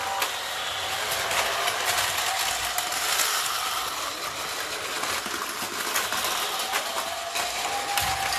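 Plarail battery toy train set running: the small electric motor's faint whine over a steady clatter of plastic gears and wheels on plastic track, with many small clicks. The whine rises slightly near the end.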